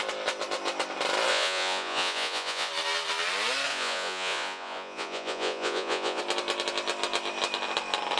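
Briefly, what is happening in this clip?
A motorcycle engine runs with rapid firing pulses and revs up and down several times.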